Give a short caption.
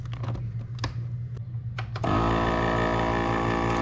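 Plastic vacuum-seal bag crinkling and rustling as it is handled, over a steady low hum.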